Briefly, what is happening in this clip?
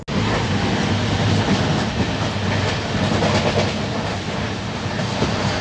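Quilon Express passenger train running on the track, its wheels clattering along the rails.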